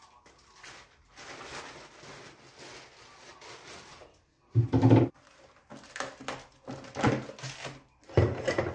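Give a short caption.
Plastic courier mailer bag rustling and crinkling in irregular bursts as it is handled and emptied, with a few dull bumps among the louder bursts.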